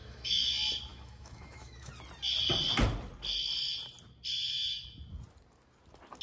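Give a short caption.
Fire alarm horns sounding the temporal-three evacuation pattern: three short honks, a pause.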